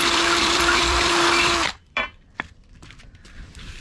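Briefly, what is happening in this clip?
Electric drill boring into a thick tinned copper bus bar. The motor's pitch sags under load.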